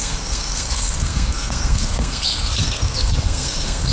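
Hands pressing and working loose soil around a freshly planted sapling, firming it so that no air is left in: low scuffing handling noise with two short knocks around two seconds in. Faint bird chirps sit in the background.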